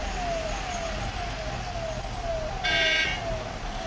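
Siren from a convoy vehicle sounding a fast repeating falling wail, about two and a half sweeps a second. A short vehicle horn blast about three seconds in is the loudest sound.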